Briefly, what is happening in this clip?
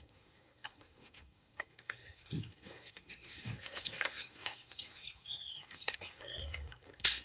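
A sheet of paper being folded and creased by hand against a wooden tabletop: irregular soft rustles, taps and creasing clicks.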